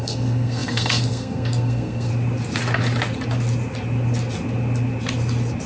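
Paper rustling and crinkling in short, scattered crackles as sheets are folded by hand, over a louder low hum that swells and fades about three times every two seconds.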